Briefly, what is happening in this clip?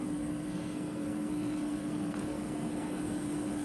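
Jet airliner's engine running on the apron: a steady high whine over a low hum and rushing noise.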